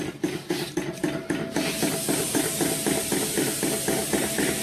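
Lamp-heated hot-air (Stirling) engine of an antique fan running, its piston and crank knocking in a fast even rhythm of about six beats a second. A steady hiss joins in about two seconds in.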